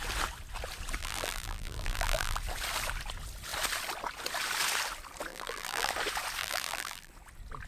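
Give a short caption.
Sloshing and splashing in shallow muddy water as a person wades and squelches through the mud and gropes in it by hand, with many short splashes and a steady low rumble underneath.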